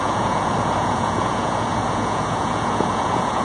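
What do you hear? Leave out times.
Steady outdoor background noise with a faint low rumble that swells and eases a few times.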